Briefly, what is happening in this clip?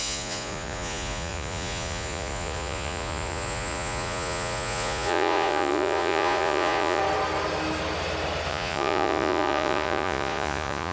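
Passenger train's EMD F59-series diesel locomotive horn sounding five long chords, with pauses between them, as the train crosses a steel bridge.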